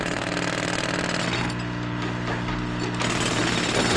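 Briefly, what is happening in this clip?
Construction racket: a steady, rapid mechanical hammering din, like a jackhammer at work.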